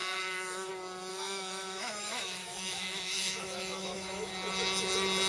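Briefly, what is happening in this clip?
Radio-controlled racing boats running flat out across the water: a steady, high-pitched engine whine whose pitch wavers as the boats turn.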